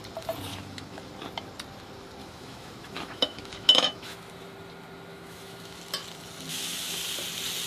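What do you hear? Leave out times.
Slices of hanwoo beef sizzling on a hot ridged grill pan over a portable gas burner.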